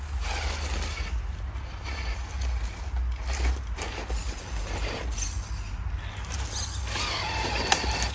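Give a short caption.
RC crawler's electric motor and geared drivetrain whining as it works up a steep bank.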